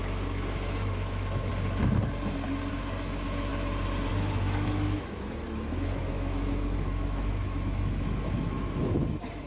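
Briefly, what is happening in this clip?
Side-loader garbage truck's diesel engine running as the truck moves along the street.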